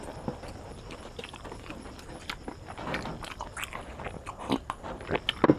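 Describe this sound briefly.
Close-up eating sounds from a person chewing a mouthful of chicken biryani.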